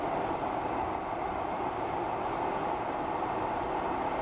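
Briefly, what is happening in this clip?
Running noise inside a 1977 Siemens-Duewag U2 light-rail car under way: a steady rumble of wheels on rail.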